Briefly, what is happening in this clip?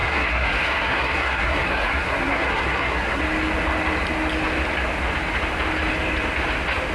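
Passenger train coaches rolling away over the rail joints and points.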